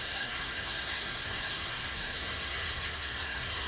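Steady hiss with a low hum underneath, unchanging throughout, with no distinct event.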